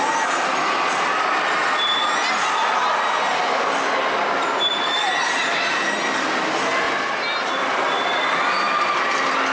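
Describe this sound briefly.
Amusement-park ride machinery running steadily.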